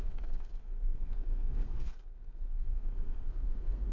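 Steady low rumble of a camper van on the move, road and engine noise heard from inside the cab, with one brief click about halfway through.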